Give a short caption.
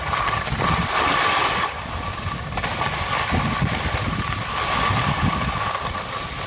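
Wind buffeting the microphone of a camera carried downhill on skis, mixed with the continuous hiss of skis sliding on hard-packed snow. A steady faint tone runs through it.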